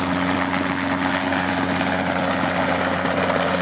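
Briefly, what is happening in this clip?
Safari 500 experimental helicopter hovering low: a steady hum of engine and main and tail rotors.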